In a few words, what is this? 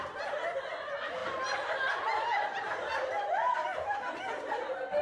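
crowd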